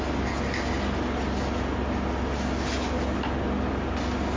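Hands handling a plastic monitor bezel: faint rubbing and a couple of light clicks over a steady low hum.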